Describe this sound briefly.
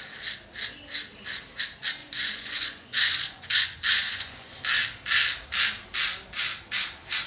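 Shaving brush being scrubbed over the face to work up shaving-soap lather.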